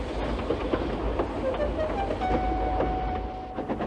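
Steam train pulling away: a steady low rumble and rail noise, with a thin steady tone in the second half.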